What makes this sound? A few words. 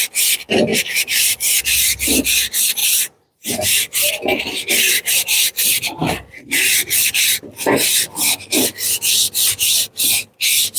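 sandpaper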